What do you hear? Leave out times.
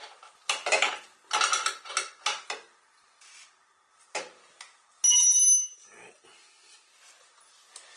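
Metal tools and sheet-metal parts of a Beckett oil burner clinking and scraping as its top screws are undone and the igniter is swung open, with the burner shut down.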